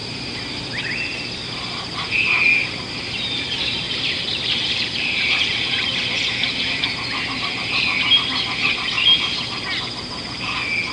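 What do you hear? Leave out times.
Chorus of wild birds chirping and calling, many short, high calls scattered throughout, over a steady high-pitched insect drone. Rapid trilled pulses recur now and then.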